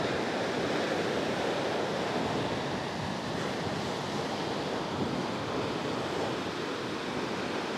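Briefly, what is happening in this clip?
Surf washing up on a sandy beach: a steady rush of small waves.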